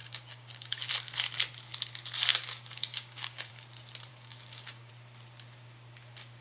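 Crinkly wrapper of a Pokémon card pack being handled and torn open, in quick clusters of crackles that thin out about five seconds in. A steady low hum runs underneath.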